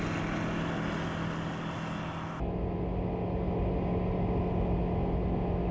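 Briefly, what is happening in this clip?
Rotax 912 Xtra four-cylinder engine of a KFA Bushbaby bush plane at takeoff power. First it is heard from beside the runway as the plane lifts off and goes past, its pitch dropping a little.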